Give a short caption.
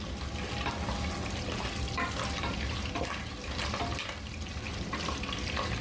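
Cubed meat sizzling in hot oil in a pot with many short crackling pops, stirred with a wooden spoon.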